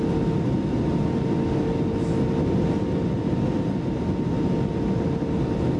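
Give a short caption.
Airbus A320-200 cabin noise in flight: a loud, steady roar of engines and airflow.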